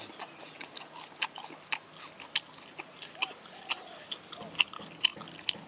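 Close-up wet chewing and lip smacking of sticky, sauce-coated spicy fried chicken: irregular clicks a few times a second, with a couple of short hums through a full mouth.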